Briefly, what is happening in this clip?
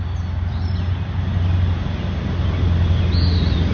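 Birds chirping in the trees.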